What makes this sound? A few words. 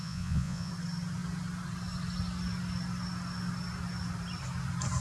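car engine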